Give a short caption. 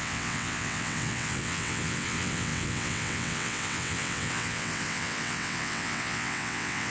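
Waterfall: falling water rushing steadily and evenly, with no let-up.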